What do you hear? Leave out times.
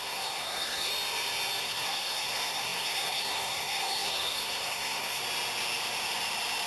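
DeWalt corded circular saw running on a particleboard sheet.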